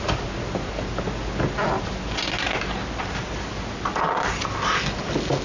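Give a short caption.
A page of a hardbound photo book turned by hand.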